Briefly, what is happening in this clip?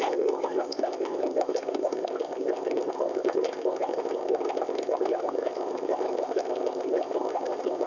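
Water bubbling steadily, a dense stream of small pops and gurgles, as from aquarium air bubbles.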